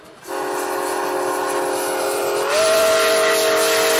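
A multi-chime train horn sounding one long, steady chord. About two and a half seconds in it gets louder and slightly higher.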